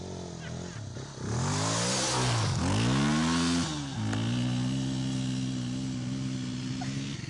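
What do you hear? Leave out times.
Yamaha TT-R dirt bike's single-cylinder four-stroke engine revving up hard as the bike tears past close by.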